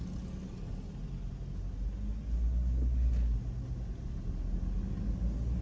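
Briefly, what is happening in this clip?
Car engine and tyre noise heard from inside a moving car.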